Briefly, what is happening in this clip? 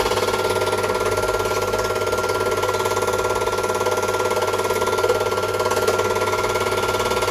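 Super 8 film projector running: a steady mechanical whir with a constant tone and a low hum over a light hiss.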